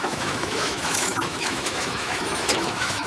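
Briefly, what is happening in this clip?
A pack of African wild dogs feeding on a fresh impala kill: irregular tearing, chewing and crunching noises over a steady hiss.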